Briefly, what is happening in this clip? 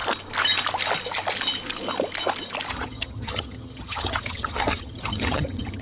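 A Vizsla wading in shallow lake water, with irregular sloshing and splashing as her legs move.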